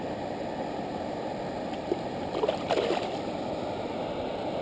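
Short splashing and slapping of water about halfway through as a released asp kicks free of a hand in the shallows, over a steady low rushing noise.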